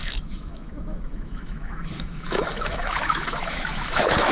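Water splashing and dripping as a hooked zander is scooped up in a landing net at the surface, getting louder near the end.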